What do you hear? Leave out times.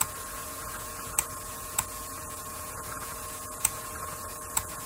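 Six faint computer mouse clicks at irregular intervals, over near-silent room tone with a faint steady hum.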